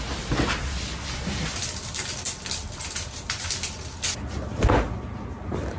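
Light rustling and small plastic clicks as laundry is taken off a plastic peg hanger, with one sharp knock about four and a half seconds in.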